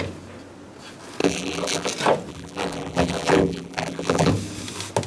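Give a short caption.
Plastic air filter housing of a Peugeot 206 being worked loose and lifted out of the engine bay.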